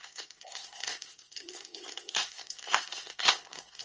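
Foil trading-card booster pack wrapper crinkling in the hands as it is opened, a dense run of irregular crackles with a few sharper loud crinkles in the second half.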